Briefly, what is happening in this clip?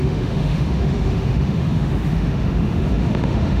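Jet airliner engines heard from inside the cabin: a steady low rumble while the plane taxis.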